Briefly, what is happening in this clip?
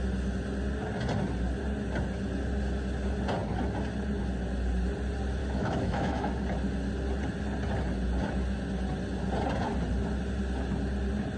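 Caterpillar 320D tracked excavator's diesel engine running steadily while it digs.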